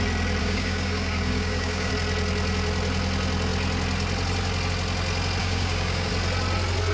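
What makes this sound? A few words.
diesel engine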